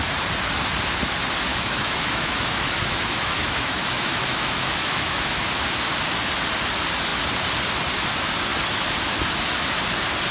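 Waterfall rushing, a steady, unbroken roar of falling water.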